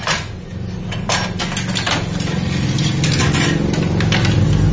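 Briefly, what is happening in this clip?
Sharp metal clinks and taps as the steel gear-shift pedal of a Honda Supra X 125 is worked off its shaft by hand, over a steady low hum.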